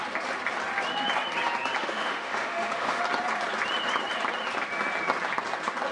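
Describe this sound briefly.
Audience applauding and clapping steadily, with whistles and cheers over it.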